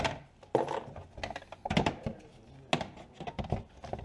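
Plastic engine cover of a Ford Fiesta ST being set onto the engine and pressed down onto its mounts: a string of sharp plastic knocks and clunks, about six in all.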